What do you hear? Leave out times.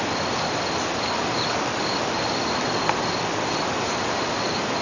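Crickets chirping in a steady, evenly pulsing high trill over a background hiss.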